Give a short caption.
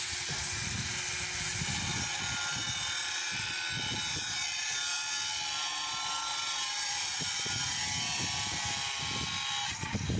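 A power cutting tool runs steadily through hard material, giving a loud, steady hissing whine.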